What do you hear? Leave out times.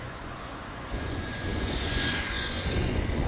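City street traffic in a sandstorm: cars and motor-rickshaws passing, with a couple of short car-horn toots, over a low, uneven rumble of wind on the microphone.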